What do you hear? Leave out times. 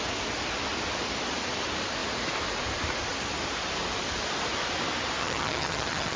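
Steady rushing of a waterfall, water pouring down bare rock slabs.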